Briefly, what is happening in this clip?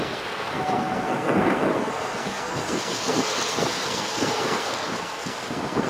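SM42 diesel-electric shunting locomotive running light past on station track, its engine running and wheels knocking over the rails.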